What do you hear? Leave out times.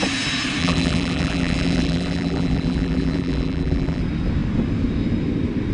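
Aircraft engine running: a steady drone.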